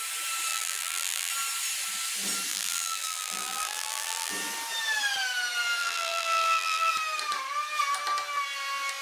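Handheld trim router running, a high motor whine with a cutting hiss as it routs a mortise into the hardwood edge of a door. About halfway through, the cutting noise falls away and the motor runs on by itself, its pitch dipping slightly, with a few light clicks near the end.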